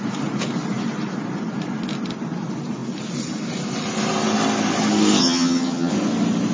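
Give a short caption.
Steady road and engine noise heard from inside a moving car.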